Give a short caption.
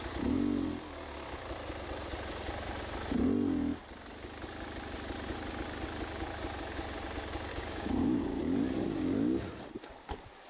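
Beta enduro motorcycle engine running at low speed while climbing over wet rock.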